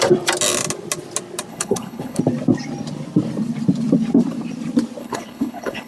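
Irregular soft knocks and clicks of footsteps and handheld-camera handling while walking through a house and up carpeted stairs, with a brief scrape about half a second in and a faint steady hum underneath.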